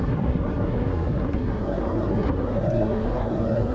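Loud rushing wind buffeting a chest-mounted action camera's microphone as a Booster thrill ride swings the rider through the air. A faint steady hum joins in about halfway through.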